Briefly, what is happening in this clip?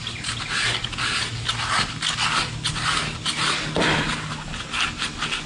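A green abrasive scuff pad is scrubbed by hand over the bare aluminium of a Honda K20 engine block, making a quick, scratchy back-and-forth rubbing in short strokes. The surface is being scuffed to prepare it for paint.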